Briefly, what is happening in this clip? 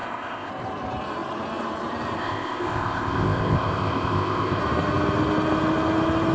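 Sur-Ron X electric dirt bike's motor whining under way over a rush of wind and road noise.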